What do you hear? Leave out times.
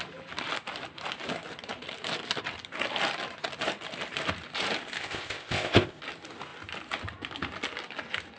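Plastic courier mailer bag crinkling and rustling as a small cardboard box is handled and packed back into it, with scattered light taps.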